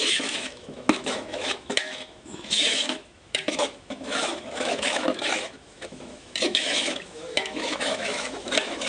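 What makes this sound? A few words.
stirring spoon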